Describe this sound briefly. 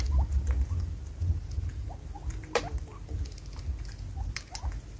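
Southern red-billed hornbills and Natal spurfowl pecking seed on a wooden stump and at a plastic bottle feeder: faint scattered taps and clicks.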